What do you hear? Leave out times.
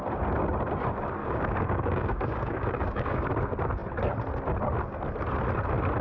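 Thin ice crackling and crunching without a break as a kayak's bow breaks a path through it.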